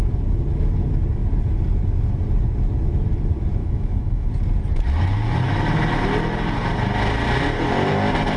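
Twin-turbo 6.0L LQ4 V8 in a Mazda B2200 pickup, heard from inside the cab, idling with a deep rumble. About five seconds in, the revs climb and then rise and dip, with a hiss over the top.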